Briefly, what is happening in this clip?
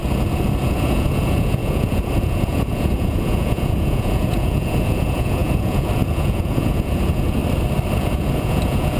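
Motorcycle engine running steadily at road speed under a loud, even rush of wind and road noise.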